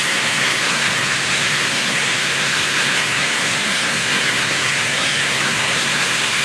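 Steady, even rushing hiss of running water, with no breaks or changes in level.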